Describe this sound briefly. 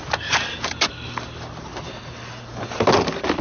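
Cardboard shoe boxes being handled and stomped flat under a boat shoe on pavement.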